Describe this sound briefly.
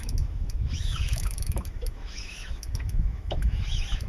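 Spinning reel being cranked in short bursts while a hooked bonito is played.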